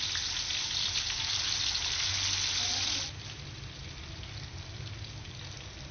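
Spiced chicken pieces deep-frying in hot oil in a wok, a steady sizzle. It becomes suddenly quieter about three seconds in.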